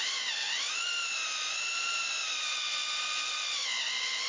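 Electric drill turning a hole saw as it cuts into a block of oak, the motor whining steadily. Its pitch dips briefly about half a second in and drops a little near the end.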